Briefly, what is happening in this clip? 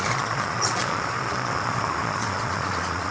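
Hummingbirds at feeders giving scattered short, sharp chips and squeaks, several in quick runs.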